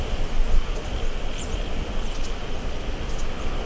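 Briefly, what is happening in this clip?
Steady outdoor ambience: a continuous low rumble and hiss, with faint scattered high chirps of insects or birds.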